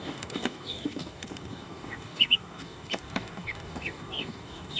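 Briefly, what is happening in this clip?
A group of newly hatched Pekin ducklings peeping, many short high cheeps at irregular intervals.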